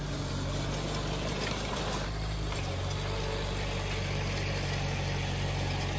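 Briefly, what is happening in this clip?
Small crawler bulldozer's diesel engine running steadily while it pushes soil.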